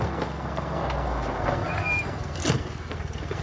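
A vehicle engine running as it drives, a low steady rumble with road noise.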